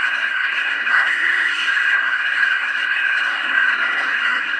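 Speaker of a home-built amateur HF receiver, on an antenna and tuned around 7.2 MHz, putting out badly garbled audio: a steady rush of noise with no intelligible signal. The receiver cannot receive because strong AM and FM broadcast signals on the antenna overload its unfiltered RF preamplifier.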